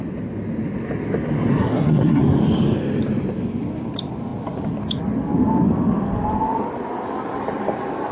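Wind rumbling on the microphone of a moving 2018 RadMini e-bike. From about five and a half seconds in, the bike's rear hub motor whines, rising steadily in pitch as the bike speeds up. Three sharp clicks come about a second apart around the middle.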